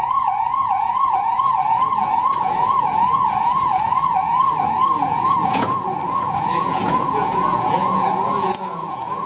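Ambulance siren on a fast up-and-down wail, about three sweeps a second, a little quieter in the last second. Clatter from the stretcher being handled comes in under it in the second half.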